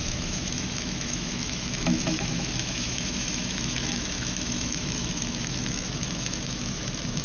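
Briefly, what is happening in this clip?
Blackened mahi mahi filets frying in oil on an electric griddle: a steady sizzle with scattered small pops and crackles.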